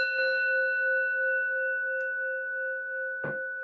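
A metal singing bowl struck once with a mallet, ringing on with a steady low tone and several higher overtones that fade slowly. A brief knock about three seconds in.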